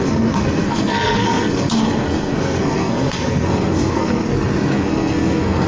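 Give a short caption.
Metal spoon clinking and scraping against a stainless steel pot as a milk mixture is stirred on a gas stove: scattered separate clinks and knocks over a steady low hum.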